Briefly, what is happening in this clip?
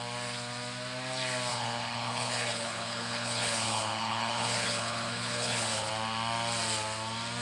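Small engine of a grass-mowing machine running.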